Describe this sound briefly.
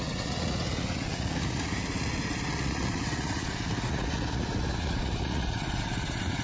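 Power tiller's single-cylinder diesel engine running steadily while it drives a rotavator through wet paddy mud.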